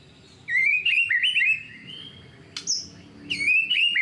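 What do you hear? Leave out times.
A male white-rumped shama (murai batu) sings loudly. It opens with varied rapid trills and sweeping notes.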